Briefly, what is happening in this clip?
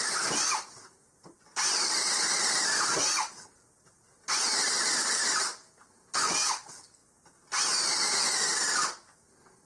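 Hart 20-volt brushless drill boring 7/8-inch holes through a 2x4 with a spade bit.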